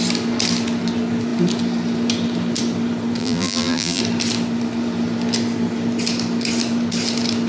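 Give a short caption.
Y-shaped vegetable peeler scraping the skin off a raw potato in repeated short strokes, with a steady low hum underneath.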